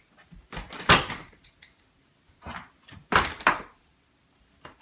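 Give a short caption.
Padded boxing gloves hitting a hollow plastic step stool as it is knocked over and tipped around.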